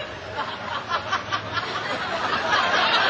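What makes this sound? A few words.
crowd laughter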